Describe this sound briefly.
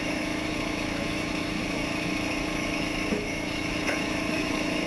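A steady mechanical hum with hiss and several constant tones, unchanging.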